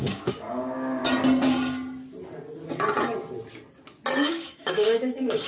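A steel spatula scraping and clanking against a metal kadai as fried vegetables are tipped out of it into a steel pot, with a brief metallic ring early on and further clatter near the end.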